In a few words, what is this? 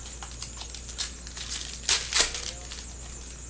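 card pack wrapper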